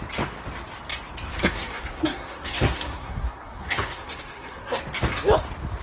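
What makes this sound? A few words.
trampoline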